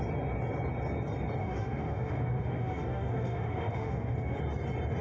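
Cabin noise of the Lahore Orange Line electric metro train running at speed: a steady low rumble of the wheels on the rails, with a thin, steady high tone over it.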